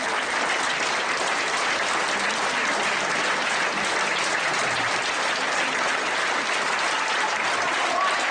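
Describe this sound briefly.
Audience applauding, a dense, steady clapping that runs on unbroken.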